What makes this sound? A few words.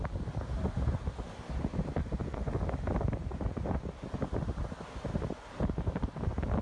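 wind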